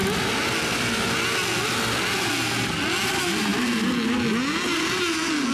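Cruiser motorcycle engine revved up and down again and again, its pitch rising and falling in quick arcs, the throttle worked to make the engine 'sing' a tune.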